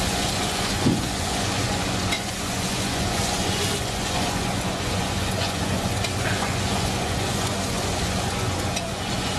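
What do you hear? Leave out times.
Chopped onions and green chillies sizzling in hot oil in a large kadai, stirred and scraped with a metal perforated ladle, with scattered clicks from the ladle.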